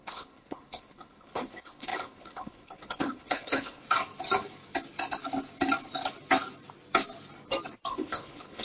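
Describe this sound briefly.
Wire whisks scraping and clicking against stainless steel pots as flour is stirred into melted butter to make a roux. The strokes come in an irregular clatter.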